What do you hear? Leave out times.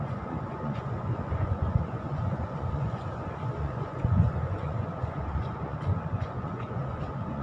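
Steady outdoor city background noise: a low, fluctuating rumble with a faint steady whine and a few faint ticks.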